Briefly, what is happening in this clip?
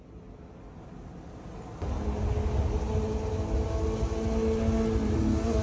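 BMW S1000RR inline-four running through an Arrow titanium full exhaust at road speed.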